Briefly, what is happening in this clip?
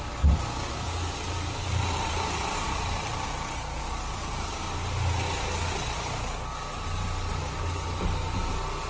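Carpet-cleaning machine running steadily.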